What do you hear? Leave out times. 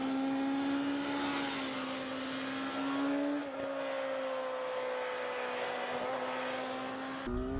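Suzuki GSX-S750's inline-four engine under way, revving up and down as the bike is ridden hard through bends. Its pitch rises and sags with the throttle.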